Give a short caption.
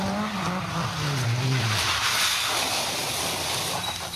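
Citroën Saxo rally car's engine running at high revs.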